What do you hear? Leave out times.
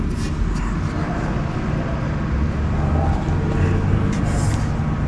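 Steady low engine rumble, like a motor vehicle idling.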